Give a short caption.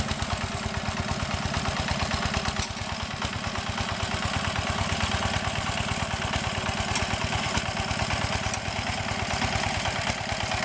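Two-wheel walk-behind hand tractor's single-cylinder diesel engine running steadily with a rapid, even beat, working under load as the tractor ploughs through paddy mud.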